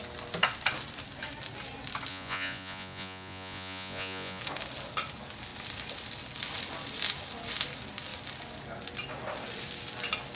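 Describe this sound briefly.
Food sizzling on a hot teppanyaki iron griddle, with metal spatulas clicking and scraping against the plate at irregular moments.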